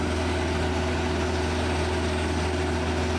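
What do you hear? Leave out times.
Diesel engine of an INOVA UNIVIB seismic vibrator truck running steadily.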